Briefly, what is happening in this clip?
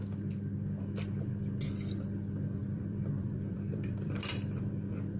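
Metal fork clinking and scraping against a plate while eating: a few separate short clicks.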